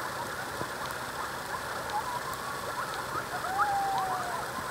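A pack of coyotes yipping and howling: many short, overlapping yips sliding up and down in pitch, with a longer, slightly falling howl near the end.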